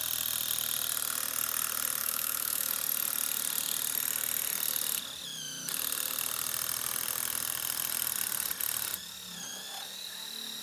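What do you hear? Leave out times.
Cordless impact driver spinning an internal pipe cutter inside a drain pipe, cutting the pipe down.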